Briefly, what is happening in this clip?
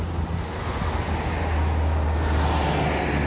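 A car passing by on the road.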